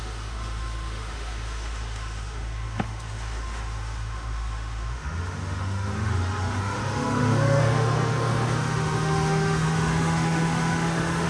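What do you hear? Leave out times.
Mercury outboard motor running steadily as the boat moves through the water, a low, even hum. Late on, the engine note changes and climbs in pitch as it speeds up.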